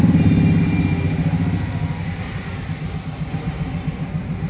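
A motor vehicle engine running as a low, even drone. It is louder at first and fades over the first couple of seconds, then carries on steadily and quieter.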